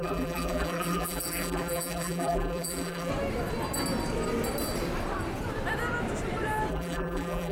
Gare Montparnasse, Paris, France - Santa-Claus in the station
Santa-Claus is giving chocolates in the very busy Paris Montparnasse station.
23 December 2016